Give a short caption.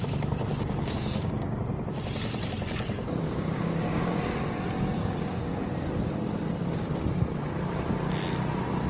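Small electric drive motor of a 1/24-scale RC car whining as it drives, with its tyres scraping and crunching over dirt and gravel.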